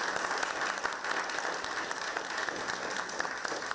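A group of about twenty people clapping and applauding steadily.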